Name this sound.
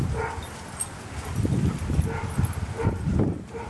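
dog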